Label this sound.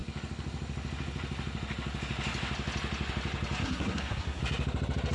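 motorcycle engine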